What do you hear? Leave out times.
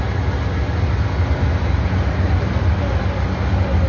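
A motorboat's engine running at a steady low rumble, heard from on board while the boat moves through the water, with a rush of water and wind over it.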